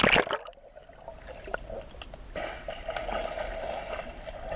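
Pool water splashing as the camera goes under, then steady muffled underwater sloshing and bubbling.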